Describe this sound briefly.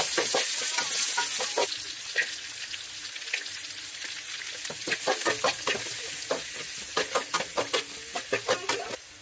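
Vegetables sizzling in hot oil in a metal wok while a metal ladle stirs them, scraping and clacking against the pan in short runs of strikes.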